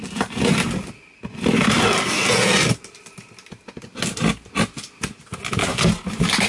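Scissors slitting the packing tape on a cardboard box. About one and a half seconds in comes a loud tearing scrape lasting over a second, followed by short scrapes and knocks against the cardboard.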